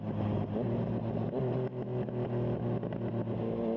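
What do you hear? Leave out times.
Yamaha MT-09's three-cylinder engine through a Yoshimura R55 slip-on exhaust, heard from the rider's seat at highway speed.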